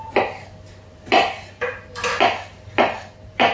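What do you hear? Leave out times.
Kitchen knife chopping pickled cucumbers on a wooden cutting board: a few scattered cuts.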